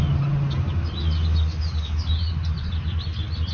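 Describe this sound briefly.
Backyard chickens clucking softly as they scratch and peck.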